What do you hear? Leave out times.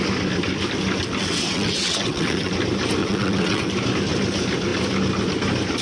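Portable drum concrete mixer running steadily: its engine hums while the turning drum churns gravel and wet concrete. A few short clinks and scrapes of shovels against iron pans sound over it.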